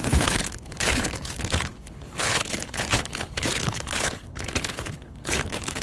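Plastic bags and packaging crinkling and rustling in repeated bursts as they are rummaged through and items are pulled out by hand.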